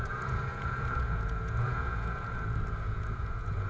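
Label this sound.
snowmobile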